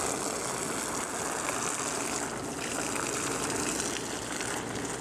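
Garden hose spraying water in a steady hiss, running loose because its end won't fit the slip-n-slide's hose connector.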